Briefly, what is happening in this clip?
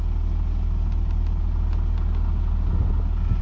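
Heavy diesel engine idling with a steady low drone.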